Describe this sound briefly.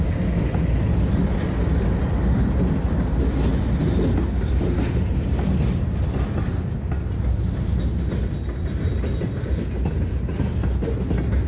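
Freight train cars rolling past close by: a steady heavy rumble with the clatter of wheels on the rails.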